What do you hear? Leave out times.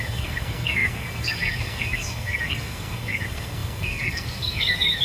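Songbirds chirping and singing.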